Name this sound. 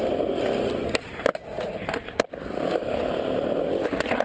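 skateboard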